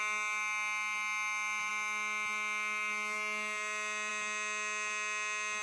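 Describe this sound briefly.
Simplex 4903-9219 mechanical fire alarm horn strobe sounding continuously after its pull station is pulled: a loud, steady, unbroken buzzing hum with many overtones.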